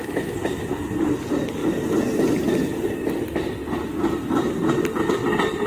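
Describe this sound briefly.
Amtrak passenger train rolling slowly past at close range, its coaches' wheels clicking over the rail joints.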